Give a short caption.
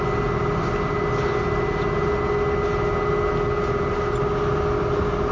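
A steady machine drone with a constant hum. Short metal clinks come from hand work on a front shock absorber and coil spring mounting.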